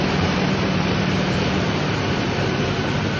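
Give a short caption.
Rubber-processing factory machinery, the rows of roller mills and washing tank, running steadily as a dense, even din with a constant low hum.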